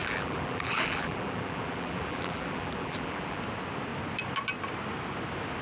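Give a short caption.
Ferrocerium rod scraped hard along the spine of a bushcraft knife to throw sparks into a tinder bundle.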